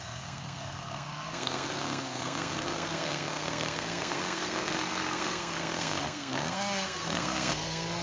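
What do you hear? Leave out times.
Chainsaws carving wood, the engines revving up and down between idle and cutting speed, with more than one saw running at once.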